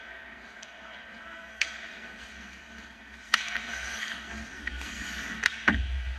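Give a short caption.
Ice hockey play: skates scraping and carving on the ice, broken by several sharp clacks of sticks and puck.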